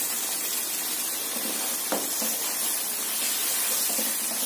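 Lemon pieces and chilli-oil masala sizzling in a pan over the flame while a wooden spatula stirs them: a steady hiss with a couple of soft scrapes.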